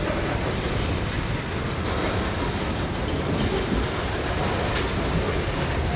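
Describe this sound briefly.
Norfolk & Western No. 1218, a 2-6-6-4 articulated steam locomotive, working hard up a grade: a steady mass of exhaust and train noise with no clear separate beats.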